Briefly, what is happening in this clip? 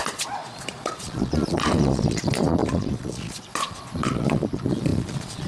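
Paddles striking a plastic pickleball in a rally: a series of sharp, hollow pocks at irregular intervals.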